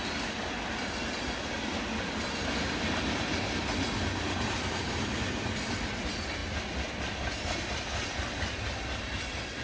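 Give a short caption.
Freight train rolling past, a string of boxcars and tank cars, with the wheels clacking steadily over the rail joints over a constant rumble.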